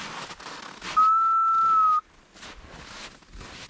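One long, steady whistle blast lasting about a second, from a hunter signalling his English pointer gun dogs. Crunching footsteps on snow and rock come before and after it.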